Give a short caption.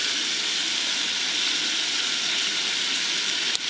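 Beef burger patties sizzling steadily in butter in a frying pan on a propane camp stove, just after being flipped.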